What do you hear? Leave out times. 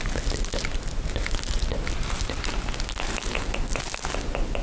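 Close-miked crinkling and crackling from squeezing and handling a squishy toy shaped like an ice cream, with runs of quick, sharp taps.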